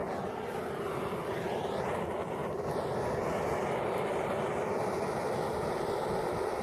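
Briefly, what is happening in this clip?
Gas torch flame rushing steadily as it is played over a burning polymer Glock magazine. The noise holds even throughout, with a slowly shifting hiss in its upper part.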